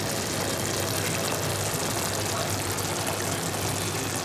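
Drumstick and tomato curry simmering in a pan, a soft, steady bubbling of thick gravy.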